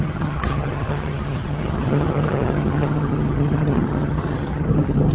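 A vehicle driving slowly, with a steady low rumble of engine and tyres and wind buffeting the microphone.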